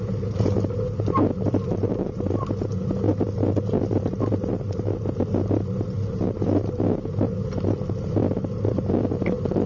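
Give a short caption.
A pet stroller rolling over a paved road, its wheels and frame rattling with many rapid irregular clicks over a steady low hum.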